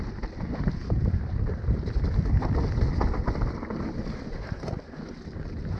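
Mountain bike descending a wet, leaf-covered dirt trail at speed: wind buffeting the action camera's microphone over tyre noise and the rattle and knocks of the bike, with a sharp knock just after the start and another just before the end.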